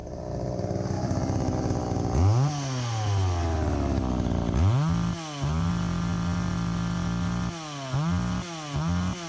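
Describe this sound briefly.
Poulan 2000 two-stroke chainsaw, its carburetor freshly rebuilt, running on the bench.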